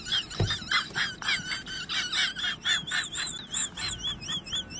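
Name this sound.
chirping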